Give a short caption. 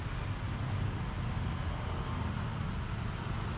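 Street traffic noise: a steady low rumble of motor vehicles.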